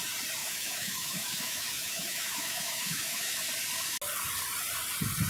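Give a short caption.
Floodwater rushing steadily: a waterfall swollen by flooding pours over rock ledges and sheets across the ground.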